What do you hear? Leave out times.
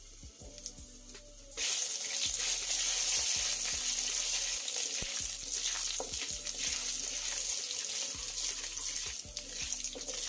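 Cumin seeds, bay leaves and spices sizzling in hot mustard oil in a kadhai, a spice tempering (tadka), with a spatula stirring and knocking against the pan.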